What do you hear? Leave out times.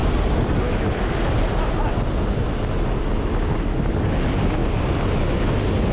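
Loud, steady rush of air through the open door of a jump plane in flight, over the drone of its engines.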